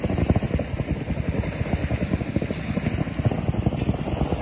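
Wind buffeting the microphone, a loud, uneven low rumble and flutter.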